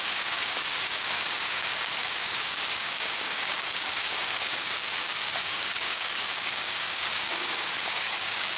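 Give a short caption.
A steady, even hiss like falling rain, with a couple of faint clicks.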